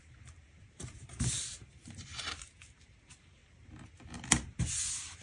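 Patterned paper being handled and smoothed down by hand onto a glued MDF board: faint soft rustles, two sharp taps about four seconds in, then steady rubbing of the paper surface near the end.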